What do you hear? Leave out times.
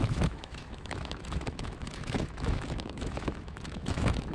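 Continuous rolling and rattling noise of a bicycle ride over paved park paths, with irregular crackles and low rumbling bursts.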